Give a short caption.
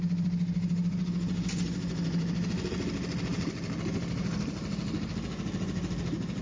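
Suzuki DF6 single-cylinder four-stroke outboard motor running with a steady even hum.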